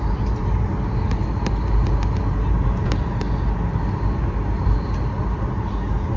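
Airliner cabin noise: the jet engines and airframe make a steady low rumble, with a few light rattles.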